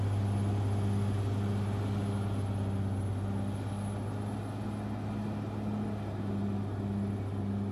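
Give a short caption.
Caterpillar D6R XL bulldozer's diesel engine running hard as the dozer works soil.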